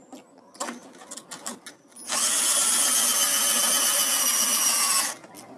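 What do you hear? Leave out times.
12-volt cordless drill boring a pocket hole in wood through a pocket-hole jig.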